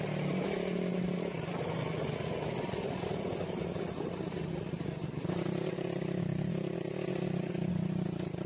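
Motorcycle engine running at a steady low pitch as the bike rides slowly over paving, then stopping abruptly near the end.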